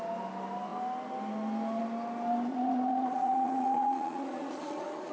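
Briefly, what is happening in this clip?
Fukuoka City Subway 2000 series electric train pulling away, heard from inside the car.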